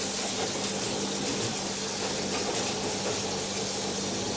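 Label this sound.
grain crusher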